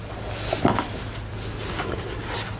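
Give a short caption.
Handling noise as a Google Home smart speaker is lifted out of its cardboard box and turned in the hand: soft rubbing and scraping of the speaker's shell against the box, with a few light knocks.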